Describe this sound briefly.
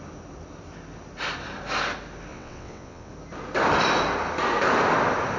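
Squash ball being struck and hitting the court walls, each hit ringing on in the court's echo: two softer knocks early.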